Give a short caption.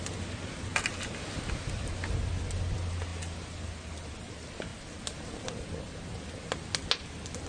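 Light rain pattering steadily.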